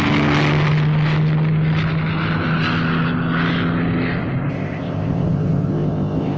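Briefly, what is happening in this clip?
Piston aircraft engines of diving Hawker Hurricane fighter-bombers, a steady drone whose pitch slowly rises and falls as the aircraft swoop.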